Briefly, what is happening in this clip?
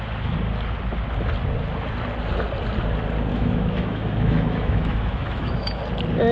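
Wind rumbling on the microphone and water slapping against a fishing kayak on open choppy water, a steady low noise.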